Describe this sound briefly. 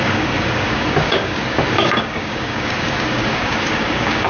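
Onion and green bell pepper sizzling in hot oil in a nonstick frying pan, stirred with a wooden spatula. The spatula scrapes and knocks against the pan now and then, over the steady sizzle.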